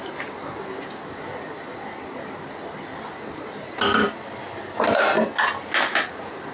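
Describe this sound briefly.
Kitchen utensils clinking and knocking against a cooking pan.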